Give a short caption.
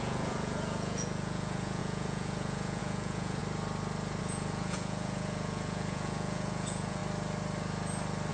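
A 2006 Craftsman YS4500 lawn tractor's engine running steadily, heard up close.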